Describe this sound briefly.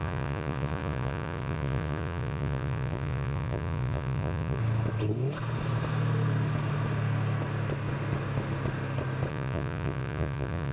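Exhaust of a 2004 Subaru Impreza WRX's turbocharged flat-four, running through a decat straight-through system with a back box, heard right at the tailpipe while driving. The note rises and falls under load and cuts out briefly several times before picking up again, with wind rushing past the tail of the car.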